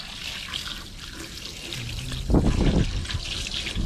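Water running from an outdoor garden tap and splashing over a butterflied fish as it is rinsed by hand to wash out the blood. A louder low rumble comes about two and a half seconds in and again near the end.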